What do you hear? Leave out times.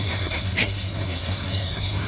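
Small white dog panting close by, with many small clicks over a steady background.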